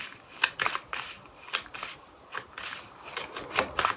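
A deck of tarot cards being shuffled by hand: soft, irregular card snaps and rustles, a few a second.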